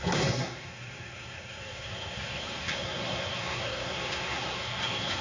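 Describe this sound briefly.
PROFAB Feedpro slip-and-drive rollformer cycling: two sharp metal clanks.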